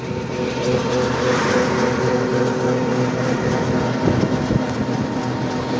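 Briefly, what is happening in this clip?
Inside a moving motor vehicle: the engine runs with a steady hum over road and wind noise. A few times a louder rush swells and fades as traffic passes.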